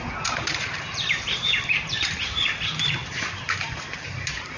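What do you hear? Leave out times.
Birds chirping in trees: scattered short, sharp calls.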